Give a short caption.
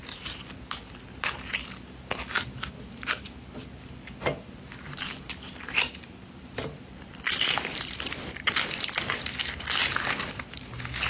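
Glossy slime being handled by hand.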